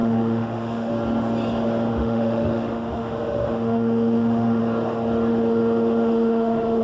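A steady hum with two strong steady tones, a little louder in the second half, starting and cutting off abruptly.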